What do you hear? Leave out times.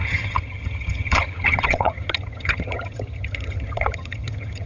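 Water sloshing and splashing against a camera's waterproof housing held just under the surface.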